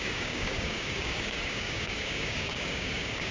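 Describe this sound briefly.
Steady outdoor background hiss, with a few faint clicks scattered through it.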